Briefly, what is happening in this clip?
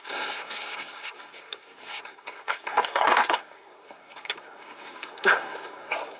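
A dog barking in a few short, separate barks.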